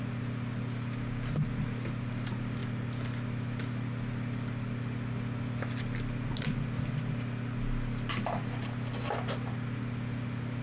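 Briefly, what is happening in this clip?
Panini NBA Hoops trading cards being handled: a few light clicks and short rustles as cards are slid through the hands and set down on the table, over a steady low hum.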